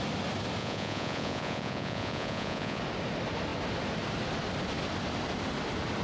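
Floodwater of a river in flash flood rushing past as a loud, steady, dense wash of churning water. It cuts in suddenly at the start.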